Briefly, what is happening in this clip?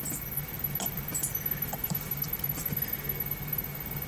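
Light, scattered clicks of a computer being operated, about a dozen spread irregularly.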